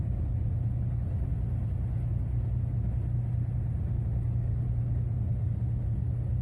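Semi truck's diesel engine and road noise heard from inside the cab while cruising on the highway: a steady, unchanging low drone.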